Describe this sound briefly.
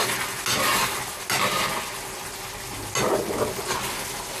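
Metal spoon stirring tin mackerel in a tomato and vegetable sauce in a frying pan: irregular scrapes and clinks of the spoon against the pan over a faint steady sizzle of the cooking sauce.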